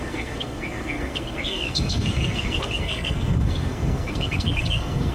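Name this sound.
bird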